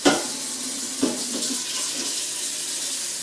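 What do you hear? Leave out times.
Kitchen tap running steadily into a metal cooking pot in the sink, with the pot clanking and knocking several times as it is handled.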